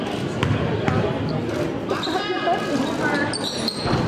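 A basketball bounced on a hardwood gym floor by a free-throw shooter, two sharp bounces about half a second and a second in, over steady gym crowd chatter.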